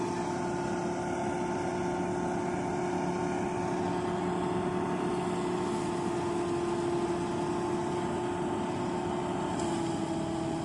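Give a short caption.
Rice thresher running at full speed while being fed with cut paddy, a steady droning hum from its drum and drive.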